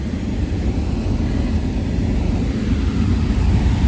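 Steady low rumble of a vehicle running, heard from inside its cabin. It grows slightly louder toward the end.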